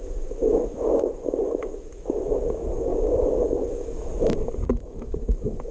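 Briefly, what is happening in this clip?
Muffled underwater water noise from a camera held below the surface: dull sloshing and gurgling that swells and fades unevenly, with a low rumble and a few sharp clicks.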